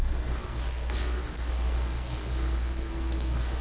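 A few faint, sparse computer mouse clicks over a steady low electrical hum.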